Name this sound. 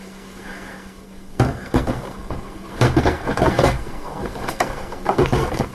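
plastic bricks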